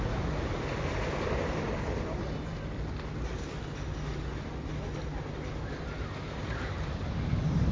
*Binaural recording* Amusement park, waves, seagulls, a roller coaster run with no passengers, distant boat motoring out into the bay, chatters.
CA-14 omnis > DR100 MK2